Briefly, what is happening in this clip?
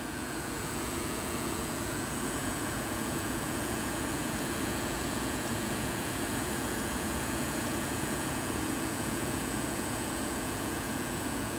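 ICP Comfortmaker two-stage gas furnace running with its burners lit and its inducer motor going.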